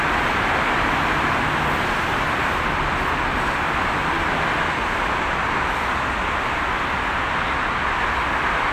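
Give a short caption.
Steady background roar of road traffic.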